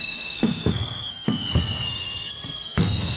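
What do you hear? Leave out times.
Sharp bangs at uneven intervals under several high whistling tones that slide slowly down in pitch, a fireworks-like sound.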